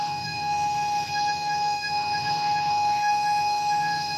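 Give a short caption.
A siren holding one steady tone.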